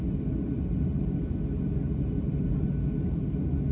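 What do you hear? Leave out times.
Boeing 737-800's CFM56-7B turbofan engines heard from the cabin over the wing while the jet is on the ground: a steady, dense rumble with a faint steady whine above it, unchanging throughout.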